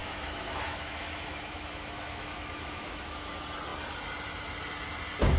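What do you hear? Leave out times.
Electric heat gun blowing steadily while heating paint protection film at the edge of a car's boot lid.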